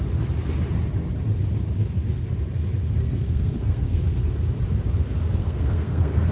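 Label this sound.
train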